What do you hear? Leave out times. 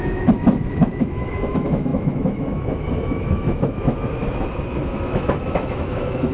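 Tokyu 8500 series electric train heard from inside a motor car while running: a steady rumble with wheels clicking over rail joints.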